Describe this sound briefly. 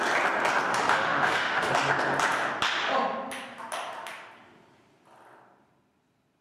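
Table tennis ball clicking sharply off bats and the table in rapid, irregular strikes, over a dense background of voices.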